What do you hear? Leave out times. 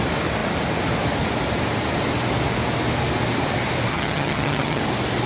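Steady rumbling whir of Standard gauge tinplate toy trains running on the metal track of a large layout, with a low hum under it.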